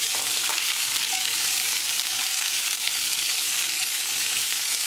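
Crookneck squash and chopped red onion sizzling steadily in hot olive oil in a frying pan over a high flame, with a spatula stirring them through the oil.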